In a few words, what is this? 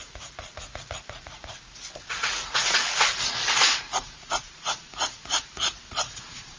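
coloured pencil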